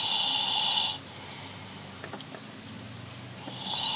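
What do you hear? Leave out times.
A man snoring in his sleep.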